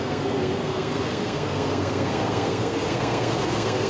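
Dirt-track open wheel modified race cars' engines running at speed around the oval: a steady engine drone over a wash of noise, growing slightly louder near the end.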